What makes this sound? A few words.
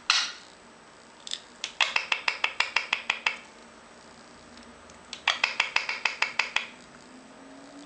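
parakeet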